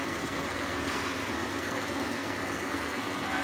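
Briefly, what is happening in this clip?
FUWEI FW1502 two-head cap embroidery machine running steadily as it stitches.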